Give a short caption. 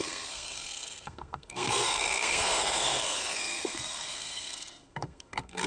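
Power drill driving out the screws that hold a subwoofer driver in its cabinet.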